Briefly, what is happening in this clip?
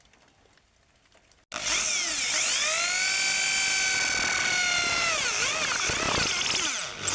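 Maktec electric drill boring a pilot hole into a hardwood beam, run in several bursts with short pauses between them, the motor's pitch rising and falling within each burst. The pilot hole is drilled so the nail can be driven without bending and without splitting the hardwood.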